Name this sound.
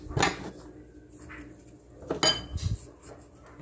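dishes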